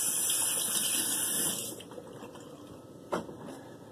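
Bathroom sink tap running as a face is washed, then shut off about two seconds in. A single short knock follows about a second later.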